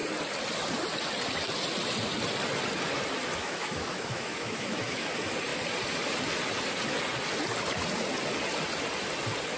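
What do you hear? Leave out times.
Small Baltic Sea waves lapping and washing over sandy shallows at the shoreline.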